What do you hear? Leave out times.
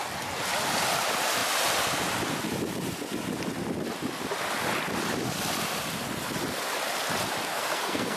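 Wind buffeting the camera microphone over small waves washing onto a sandy beach.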